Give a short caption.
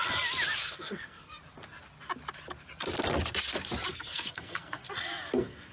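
A dog sliding down a plastic playground slide.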